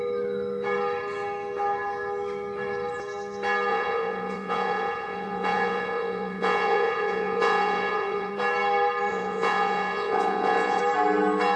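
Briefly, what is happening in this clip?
Church bells ringing.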